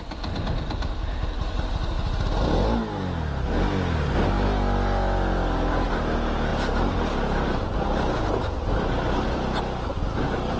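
Motorcycle engine running under way. It revs up sharply about two and a half seconds in, eases off for a moment, then climbs steadily in pitch as it accelerates.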